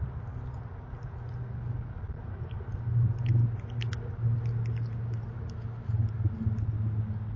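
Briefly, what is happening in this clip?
A squirrel eating close to the microphone.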